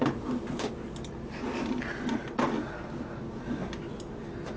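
A few faint scattered clicks and taps in a quiet room, with one sharper click about two and a half seconds in.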